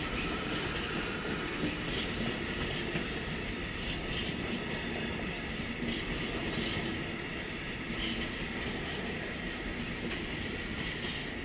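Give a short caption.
Freight wagons of a coal-dust train rolling through, their wheels clacking over rail joints under a steady heavy rumble, with a thin steady squeal from the wheels.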